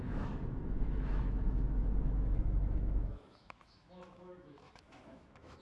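Engine and road noise inside a Ford Mustang's cabin while driving: a loud, steady low drone. It cuts off suddenly about three and a half seconds in, giving way to much quieter room tone with a few faint clicks.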